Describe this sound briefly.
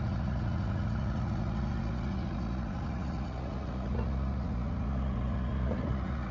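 John Deere 410B backhoe loader's diesel engine idling steadily.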